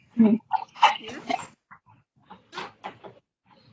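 Short, indistinct voice sounds over a video call's audio, a few quick bursts in the first two seconds and fainter ones after, none forming clear words.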